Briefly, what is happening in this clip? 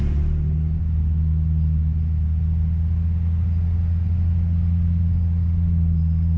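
Car engine running steadily at low revs with a low hum.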